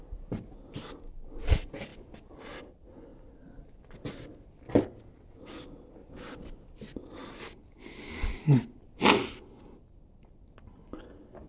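Footsteps crunching over grit and broken stone on a bunker's concrete floor, irregular steps at about one or two a second, a few of them sharper and louder.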